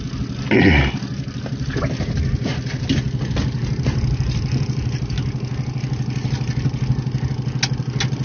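Outrigger boat's engine running steadily at low, even revs. About a second in there is one brief loud burst over it, and a few light clicks near the end.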